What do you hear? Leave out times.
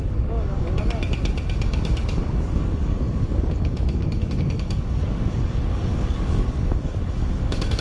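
Heavy wind buffeting on the helmet-mounted microphone while riding a Vespa scooter, with the scooter engines running steadily underneath.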